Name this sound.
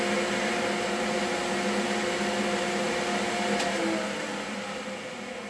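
dust collector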